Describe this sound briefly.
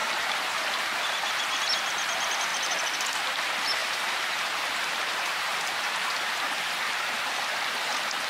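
Steady rain falling: an even hiss with scattered drop ticks.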